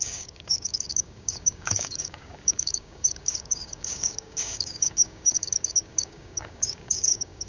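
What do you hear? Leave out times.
Rottumtaler mouse-squeak predator call made of real antler, blown in a quick, irregular series of short, high squeaks that imitate a mouse to lure foxes and other predators.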